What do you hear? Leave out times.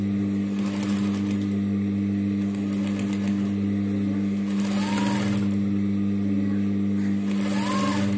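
GEMSY industrial sewing machine running, its motor giving a steady hum.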